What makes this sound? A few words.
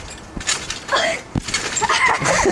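trampoline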